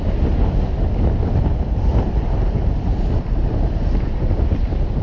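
Steady, heavy wind buffeting the microphone of a hood-mounted action camera on a moving 4x4, a dense low rumble with no pauses.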